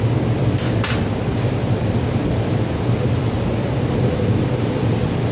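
Steady low hum of a ship's machinery, with two short sharp clatters about a second in.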